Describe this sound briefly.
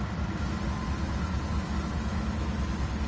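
Freight locomotive horn on Union Pacific GE ES44AC-H UP 2750 sounding a long blast, a short one and a long one.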